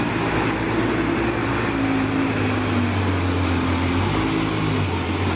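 Diesel engine of a Liebherr all-terrain mobile crane truck running steadily as the crane drives slowly, a low hum with some broad road and engine noise.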